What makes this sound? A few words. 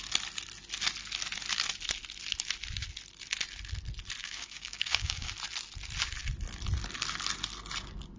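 plastic wrapper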